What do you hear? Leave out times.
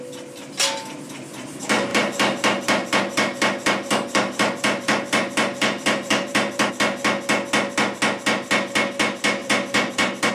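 Kuhn self-contained air power hammer striking hot steel.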